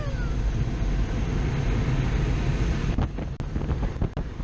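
Automatic car wash dryer blower blasting air in through an open car window, the air buffeting the microphone in a loud steady rush. A short whooping voice sounds at the start, and a cluster of knocks and rustles comes around the middle.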